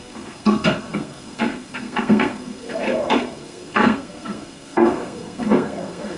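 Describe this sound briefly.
Irregular metal clanks and knocks, about a dozen, from a home-made motorcycle lift's mechanism being worked by hand as the lift is tried out.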